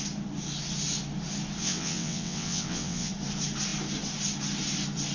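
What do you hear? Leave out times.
Chip brush stroking paint onto a drywall patch.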